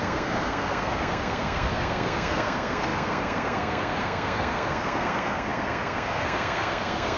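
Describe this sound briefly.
Steady rush of ocean surf breaking on a sandy beach, mixed with wind on the microphone.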